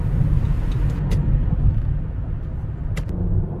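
Car road noise heard from inside the cabin while cruising on an expressway: a steady low rumble of tyres and running gear. Two faint clicks, about a second in and near the end.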